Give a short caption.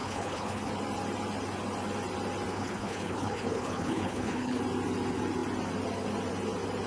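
A helicopter's engines running steadily close by and inside the cabin: a loud, even drone with a low hum.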